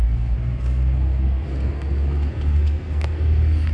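Wind buffeting the action camera's microphone, a loud uneven low rumble that gusts and dips, with a sharp click about three seconds in.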